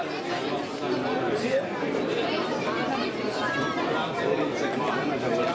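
Several people talking over one another in a steady, indistinct chatter of trackside spectators.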